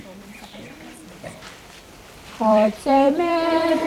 Boven-Suriname, Suriname - school children sing national anthem in the morning before class in Pokigron
school children sing national anthem in the morning before class in Pokigron